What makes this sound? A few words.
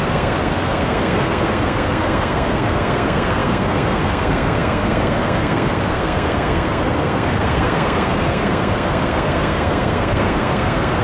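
river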